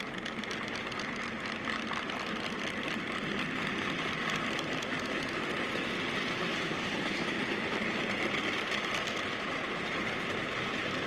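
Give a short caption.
Model freight train rolling past close by.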